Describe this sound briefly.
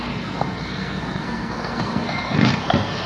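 Plastic parts of a steam ironing station's casing clicking and knocking as its cover is handled and fitted on, over steady background noise.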